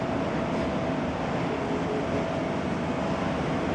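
Steady hum and rush inside an Innovia APM 100 light-rail car standing at a station, with a thin steady whine running through it.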